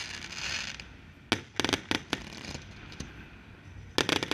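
Fireworks display: a hiss of shots launching from the firing line, broken by a quick cluster of sharp bangs about one and a half seconds in and a faster volley of bangs near the end.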